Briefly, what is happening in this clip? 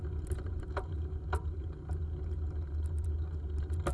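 Mountain bike ridden along a paved path, heard through a handlebar-mounted camera: a steady low rumble with frequent sharp clicks and rattles as the bike jolts over the surface.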